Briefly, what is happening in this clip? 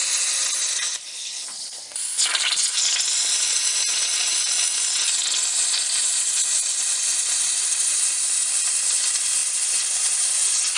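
Razorcut 45CNC plasma cutter on a CNC plasma table cutting steel plate.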